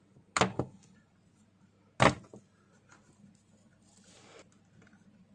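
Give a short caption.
Sharp clicks and knocks, about five loud ones among smaller ticks, from desoldering MOSFETs off an inverter circuit board with metal tweezers and a soldering iron: parts pulled free and dropped, the board shifted on the bench. Under them runs a steady low hum.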